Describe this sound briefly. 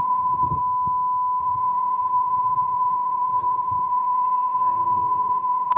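Steady, loud, high-pitched test-tone beep of the kind that goes with a TV colour-bar screen, held at one unchanging pitch.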